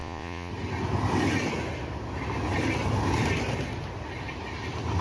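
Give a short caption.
Coaches of an express passenger train passing close by at speed.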